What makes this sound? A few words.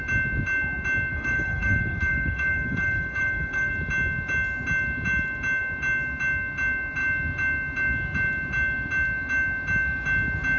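crossing bell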